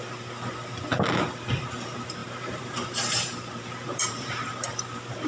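Metal tongs knocking and clicking against a frying pan as fritters are turned in the oil: one sharp knock about a second in, then a run of lighter, irregular clicks. A steady low hum runs underneath.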